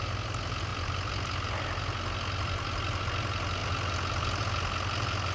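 Engine of a pickup truck fitted with a snowplow blade, running at idle: a steady low hum under a constant hiss.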